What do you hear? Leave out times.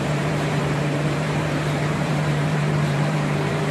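Machinery of a can-printing production line running steadily: conveyors and automated machines with a constant low hum under an even mechanical din.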